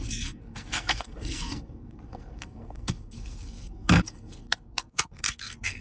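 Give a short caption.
Close-up scraping and clicking as a straw is worked through a plastic cup lid and into an iced drink can.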